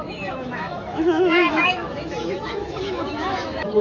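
Several people talking at once in a crowd, overlapping voices of women and children with no single clear speaker.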